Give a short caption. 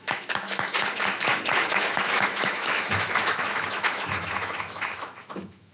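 Audience applauding.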